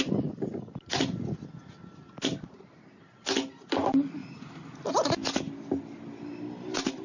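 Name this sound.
nail gun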